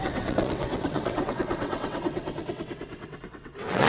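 Helicopter rotor chopping in a fast, even beat, fading gradually away.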